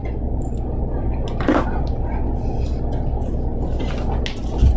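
A sheet of paper being handled and moved on a desk, with a soft knock about a second in, over a steady low room hum.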